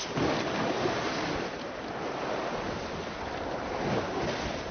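Wind buffeting the microphone in a steady rush of noise, with the sea's surf underneath.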